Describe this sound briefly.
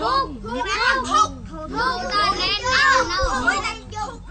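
A class of young kindergarten children talking and calling out over one another, many high voices overlapping.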